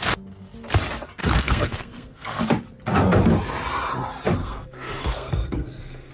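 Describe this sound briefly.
Someone rummaging through bags and doors inside a small trailer: a string of sharp knocks and thumps with stretches of rustling in between.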